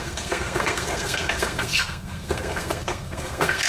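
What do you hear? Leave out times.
Loose motorcycle drive chain clinking and rattling against the rear sprocket as it is worked by hand, in irregular metallic clatters.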